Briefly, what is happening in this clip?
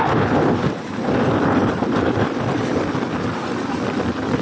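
Rushing wind on the microphone over continuous splashing water, from farmed milkfish thrashing at the surface of a crowded lake net cage.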